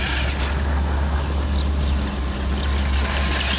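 Electric motor and gears of a radio-controlled off-road buggy (Tamiya Super Storm Dragon) running on dirt, its whine growing louder near the end as it approaches, over a steady low rumble.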